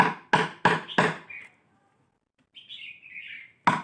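Hammer striking a steel chisel into the hard-shelled trunk of a móc (fishtail) palm: four quick sharp blows, a pause, then more blows near the end. A bird chirps in the pause.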